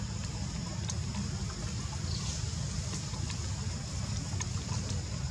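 Outdoor background noise: a steady low rumble with a faint, steady high hiss above it and a few soft clicks.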